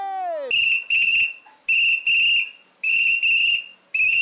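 A man's held, sung note into a microphone, breaking off under a second in, then a shrill whistle blown in loud double blasts, four pairs about a second apart.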